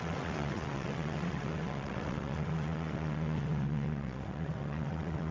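Canal tour boat's engine running steadily, a low even hum over a steady rushing noise, heard on board as the boat passes under a bridge.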